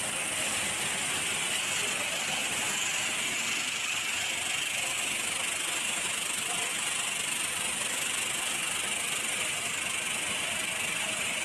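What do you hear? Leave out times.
Continuous snack-frying production line running.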